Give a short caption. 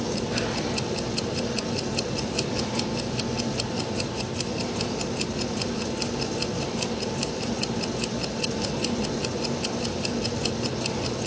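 Isgus mechanical stopwatch running.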